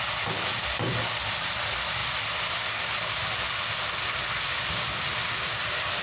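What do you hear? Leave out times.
Stir-fried bean sprouts and tofu sizzling steadily in a hot metal frying pan with the heat already switched off.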